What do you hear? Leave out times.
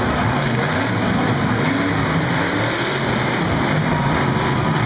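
Monster truck's supercharged V8 engine revving up and down hard as the truck drives across the dirt and pops a wheelie.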